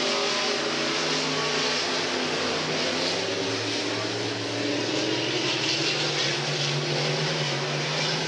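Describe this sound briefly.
Pro Stock dirt-track race cars' V8 engines racing around an oval, their pitch rising and falling as they accelerate down the straights and lift into the turns.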